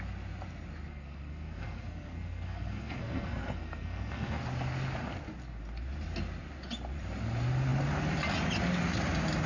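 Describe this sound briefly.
Land Rover Discovery II engine pulling up a steep rocky slope, growing louder as it approaches.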